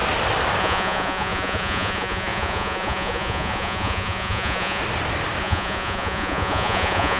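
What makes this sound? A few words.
rocket engine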